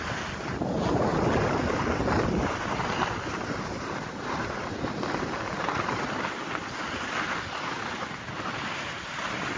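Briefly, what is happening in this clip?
Wind buffeting the microphone during a run down a groomed ski slope.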